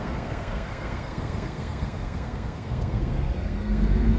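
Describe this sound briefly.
City road traffic: a steady low rumble of passing cars and buses.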